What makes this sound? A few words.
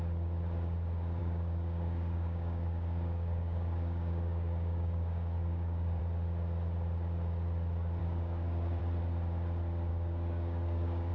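airplane engine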